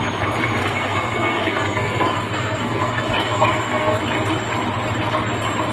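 Water pouring steadily from a plastic jug into a stainless steel saucepan, filling it with about a litre.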